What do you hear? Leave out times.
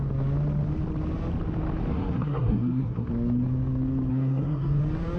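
Volvo drift car's engine heard from inside the open, windowless cabin, revving up and down as the car is driven sideways through the corners.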